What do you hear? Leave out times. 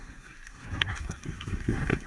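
Underwater sound picked up by a diver's camera.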